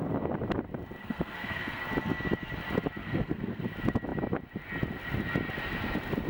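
JetBlue Airbus A320's IAE V2500 turbofans running as the airliner rolls down the runway at speed: a steady high whine over a low rumble, with gusts of wind buffeting the microphone.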